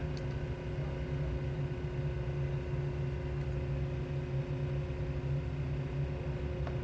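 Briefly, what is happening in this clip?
Steady drone of marine engine machinery, a constant low hum that holds the same pitch throughout.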